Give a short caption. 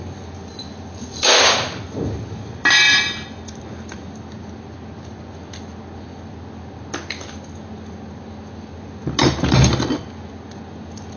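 Metal clinking and knocking as a small transformer is broken apart with pliers on a steel bench block.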